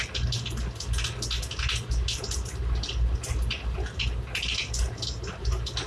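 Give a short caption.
Rain.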